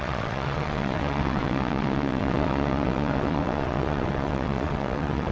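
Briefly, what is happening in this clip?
Boeing AH-64E Apache Guardian attack helicopter flying low.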